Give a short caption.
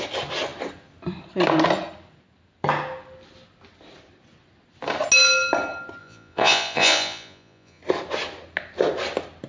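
A kitchen knife sawing back and forth through raw meat on a cutting board: repeated short scraping strokes with the blade ticking against the board.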